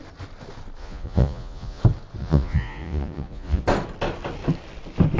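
Plastic-wrapped grass box being lifted out of a cardboard shipping box: crinkling plastic sheeting with several irregular knocks and thuds against the cardboard, the loudest about three and a half seconds in.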